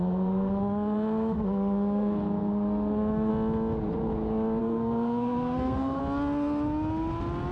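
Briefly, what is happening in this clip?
BMW M 1000 RR superbike's inline-four engine, heard onboard.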